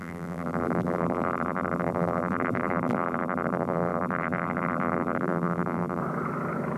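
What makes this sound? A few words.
airplane engine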